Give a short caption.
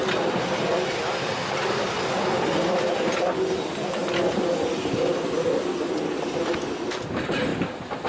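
Muni K-type streetcar 178, a 1923 Bethlehem-built 'iron monster', running along street track: a wavering motor and gear whine over a steady rumble and rattle of wheels on rail.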